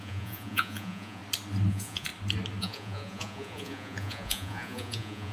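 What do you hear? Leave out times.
Close-up chewing of crunchy green mango: irregular sharp crunches and mouth clicks.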